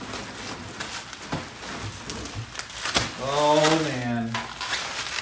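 Bubble wrap and packing paper rustling and crinkling, with sharp crackles, as a bubble-wrapped exhaust header is lifted out of a cardboard box. A man's voice sounds one drawn-out exclamation about three and a half seconds in.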